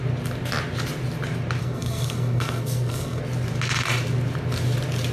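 Pink metallic self-adhesive wall sticker film crinkling and rustling as it is pressed and smoothed by hand onto styrofoam, which it will not stick to; a few short crinkles, the loudest about four seconds in, over a steady low hum.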